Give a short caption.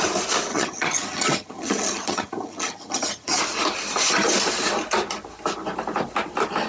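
Tape being pulled off a large plastic toy camper.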